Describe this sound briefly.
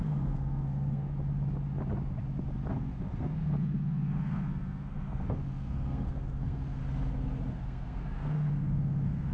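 Straight-piped Jeep SRT V8 exhaust, loud and steady while driving, shifting up and down in pitch a few times.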